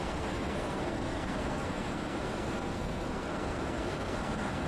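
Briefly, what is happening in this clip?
Intercity bus at highway speed heard from the cab.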